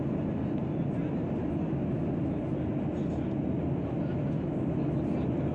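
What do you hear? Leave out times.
Steady cabin noise of an airliner in cruise flight: an even, unchanging low rumble of engines and rushing air, heard from inside the passenger cabin.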